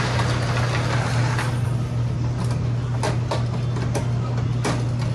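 Postwar 1958 Lionel O-gauge toy trains running on a three-rail layout: a steady low electric hum with scattered sharp clicks and rattles from the track.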